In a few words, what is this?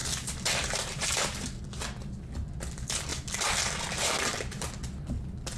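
card packs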